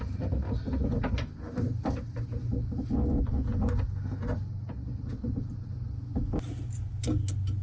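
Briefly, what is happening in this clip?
Irregular knocks, clicks and scrapes as a fuel sender is worked loose and lifted out of its opening in a boat's fuel tank.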